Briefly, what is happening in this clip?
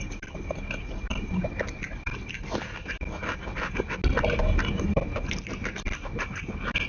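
Close-miked eating: crisp bites and crunchy chewing of a green chilli and raw onion with rice, with wet mouth clicks and smacks. A faint steady high-pitched whine sits underneath.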